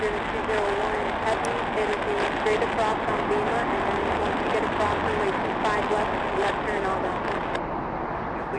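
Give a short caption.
Steady outdoor traffic-like background noise with indistinct voices talking in the background.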